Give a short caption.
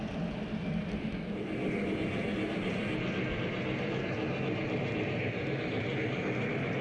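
O gauge model trains running past on the layout track: a steady rolling noise of wheels on rail mixed with motor hum as a smoking steam locomotive and the cars behind it go by.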